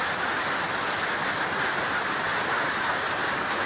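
Loud, steady roar of a violent storm: a wind-driven downpour pounding the ground and stalls.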